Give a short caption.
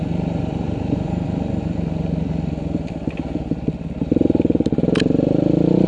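Dirt bike engine running as it is ridden along a rough wooded trail.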